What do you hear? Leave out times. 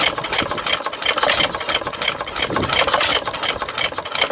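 A 1914 International Harvester Famous 1 hp vertical stationary engine running.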